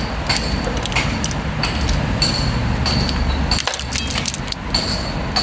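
Pull-out test rig under load: a steady low rumble with light metallic clicks about twice a second, each with a faint high ring. About two-thirds of the way through comes a single sharp crack, the loudest sound, as the concrete face beside the anchored rebar cracks under the jack's load.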